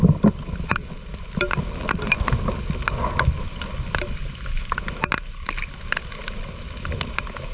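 Movement through wet grass and leaves beside shallow water: irregular sharp clicks, knocks and rustles over a low rumble of handling and wind noise.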